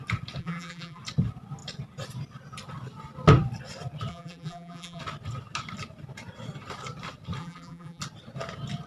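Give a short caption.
Close-up eating sounds: chewing and lip smacking as rice is eaten by hand, with crackling rustles of the paper food wrapper.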